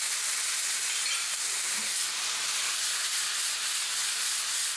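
Bell peppers and capers sizzling steadily in hot oil and red wine vinegar in a skillet, a loud hiss, with a wooden spoon stirring through them.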